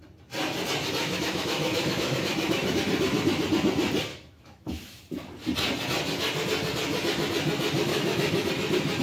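Handheld power tool running in two stretches of about four seconds each, with a short break about four seconds in, with a rasping, grinding edge as it works into the material.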